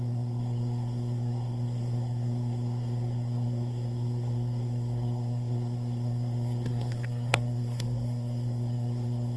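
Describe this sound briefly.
A steady low electrical hum.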